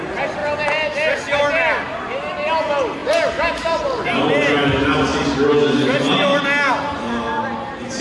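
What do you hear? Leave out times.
Shouting voices echoing in a school gym during a wrestling match.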